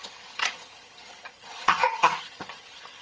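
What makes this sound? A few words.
cough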